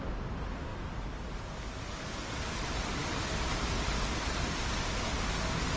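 Steady outdoor city ambience: an even rushing noise over a low rumble. About two seconds in it turns brighter and hissier.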